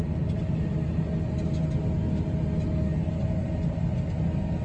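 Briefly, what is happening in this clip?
Steady low rumble of harvest machinery heard from inside a tractor cab, with a faint steady whine over it: the tractor pulling a grain cart and a John Deere combine running alongside, its unloading auger pouring wheat into the cart.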